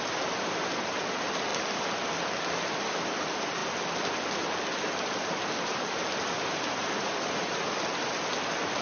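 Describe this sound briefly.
Steady rain falling on tree leaves, an even unbroken hiss.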